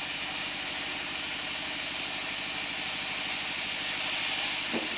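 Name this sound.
band saw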